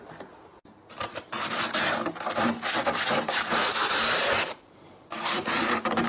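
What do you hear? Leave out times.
Thick frost being scraped off the inside walls of a chest freezer with a small hand scraper.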